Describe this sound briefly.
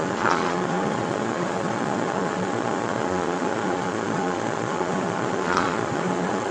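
CNC drawing machine running as it moves a fountain pen over paper: a steady mechanical hum from its motors with several constant tones, broken by an occasional sharp click.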